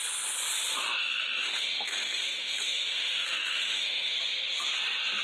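Firework spraying sparks with a loud hiss that drops away about half a second in, leaving a steadier, duller hiss with a few sharp crackles.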